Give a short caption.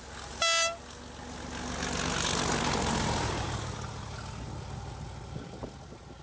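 Class 37 diesel locomotive 37425 accelerating, its English Electric V12 engine running under power and growing steadily louder as it approaches.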